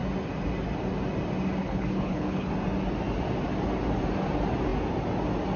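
Kolkata Metro train running: a loud, steady rush of train noise with a faint low hum underneath.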